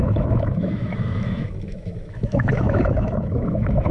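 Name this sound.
scuba regulator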